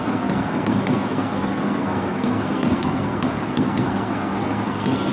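Stylus writing numbers on an interactive smart-board screen: a string of light, irregular taps and scrapes as the figures are written.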